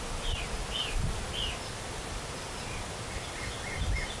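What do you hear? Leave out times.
Honey bees buzzing around an open hive as a steady low hum, with a few short high chirps and soft low thumps mixed in.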